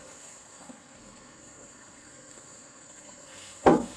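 Steady low hiss of room noise with a faint high-pitched whine, broken near the end by one loud, short knock that dies away quickly.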